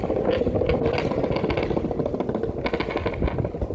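Skateboard wheels rolling over brick pavers: a steady rumble with a dense clatter of clicks as the wheels cross the joints between the bricks.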